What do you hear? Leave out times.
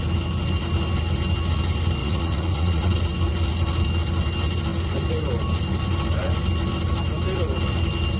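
Diesel-electric locomotive heard from inside its cab as the train runs: a steady, loud low engine drone with rolling track noise.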